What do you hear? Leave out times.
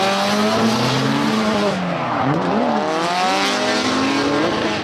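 Hyundai Genesis Coupe drift cars sliding in tandem: engines revving up and down over and over, with tyre squeal and skidding.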